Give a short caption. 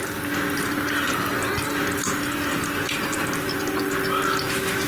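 Pot of stew simmering with small bubbling pops over a low steady hum, and a few sharp clinks of a metal spoon.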